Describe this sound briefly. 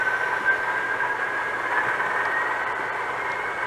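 Model diesel switcher locomotive running slowly with a short train of freight cars: a steady motor-and-gear whine over a hiss, its pitch creeping slightly upward.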